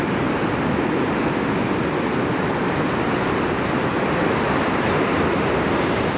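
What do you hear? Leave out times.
Ocean surf breaking and washing over rocks.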